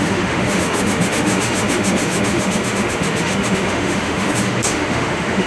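Steady hum of a running ceiling fan. A faint quick ticking, several ticks a second, runs for about three seconds, and a single sharp click comes near the end.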